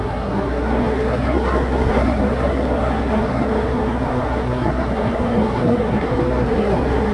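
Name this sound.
drone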